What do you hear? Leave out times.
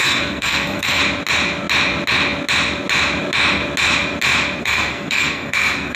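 Blacksmith's hand hammer striking a red-hot axe head on an anvil. A few scattered blows come first.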